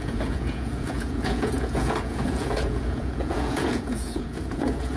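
Cardboard toy box and plastic packaging being handled as a toy piece is worked free, a scatter of knocks and rustles with the loudest knock nearly four seconds in, over a steady low hum.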